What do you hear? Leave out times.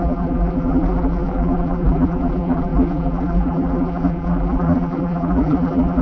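Steady cabin noise of a Boeing 767-300ER in cruise flight: the twin jet engines and the airflow over the fuselage make an even, unbroken rush.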